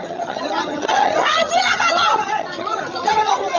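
Several voices talking over one another in a crowd, the chatter loudest from about a second in.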